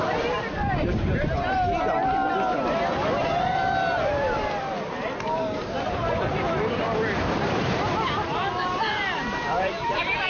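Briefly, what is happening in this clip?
A large crowd of onlookers talking and calling out over one another, no single voice clear, with wind buffeting the microphone in gusts underneath.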